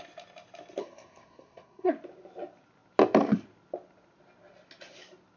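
Light clicks and knocks of small plastic toy figures being handled and set down, with two brief voice-like sounds about one and a half and two and a half seconds in.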